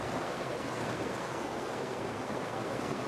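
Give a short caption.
Shallow mountain stream rushing over rocks: a steady wash of running water.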